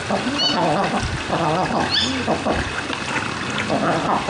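King eider drakes calling in courtship display: many short rising-and-falling cooing calls, several birds overlapping. Two short high chirps come about a half and two seconds in.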